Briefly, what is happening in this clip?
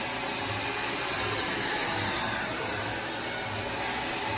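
DryBar Buttercup hair dryer running steadily, its rushing hiss swelling and easing gently as it is moved around the head during a blowout.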